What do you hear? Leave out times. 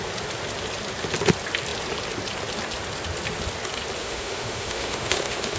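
Steady hiss of falling water.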